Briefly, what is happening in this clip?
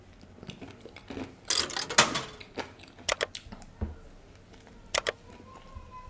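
Close-miked mouth sounds of eating a soft choco-vanilla layer cake: bites and chewing with scattered sharp lip-smacking clicks.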